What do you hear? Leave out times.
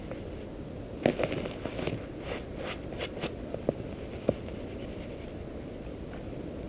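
Dry grass tinder crackling and rustling as it is twisted and rolled into a bird's nest by hand, in two spells of crisp crackles.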